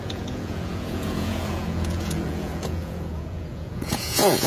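A steady low engine hum, then about four seconds in a short, loud burst from an impact wrench.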